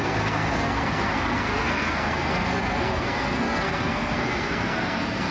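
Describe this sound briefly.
Steady road traffic on a busy multi-lane city avenue: cars and engines passing in a continuous hum of tyres and motors, with no siren sounding.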